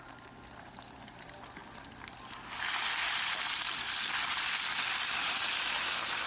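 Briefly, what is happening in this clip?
Breaded tilapia strips deep-frying in hot oil in a small electric Fry Daddy deep fryer: a steady, quieter bubbling hiss.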